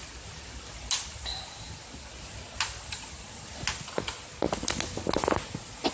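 Small wooden blocks clicking and knocking against each other and against a plastic toy forklift as they are stacked by hand: a few scattered taps, then a quick run of knocks about five seconds in.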